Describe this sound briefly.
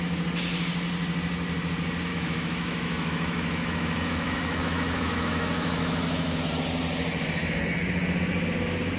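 Networker Turbo diesel multiple unit idling.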